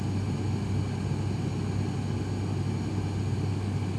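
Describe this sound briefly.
Cabin drone of an ATR 72-500's Pratt & Whitney PW127 turboprops and propellers in the climb: a loud, steady low hum.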